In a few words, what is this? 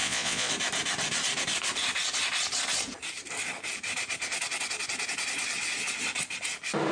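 scouring pad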